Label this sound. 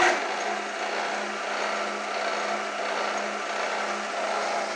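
gear motor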